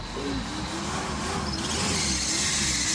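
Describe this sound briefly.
Truck's diesel engine revving up and getting louder as the truck pulls away.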